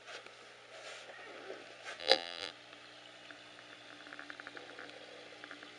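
One sharp click about two seconds in, amid faint rustling and a run of light ticks in the second half, over a quiet steady hum.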